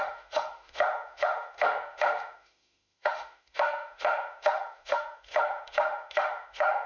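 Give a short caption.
A gyuto slicing a green bell pepper into strips on an end-grain wooden cutting board.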